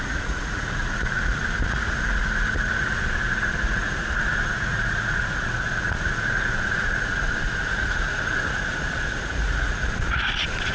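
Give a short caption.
A steady engine drone from a tugboat towing a barge across the harbour, a low rumble under a constant higher hum, with scattered small clicks.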